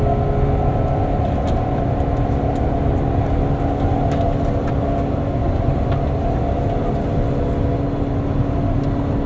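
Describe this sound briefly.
Running noise inside a 189-series electric train's motor car: the MT54 DC traction motors and gearing hum steadily under a low rumble of wheels on rail.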